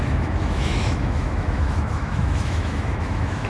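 Steady low rumble of road traffic, with a brief hiss about half a second in.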